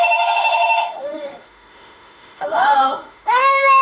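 A toddler's high voice: one long, steady held note in the first second, then two short rising calls near the end.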